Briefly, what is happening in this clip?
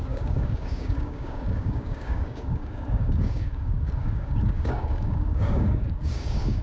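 Wind buffeting the microphone of a rider-mounted camera while a mountain bike rolls fast along a forest road, with a steady low rumble of tyre noise and short rattles and clicks from the bike over bumps.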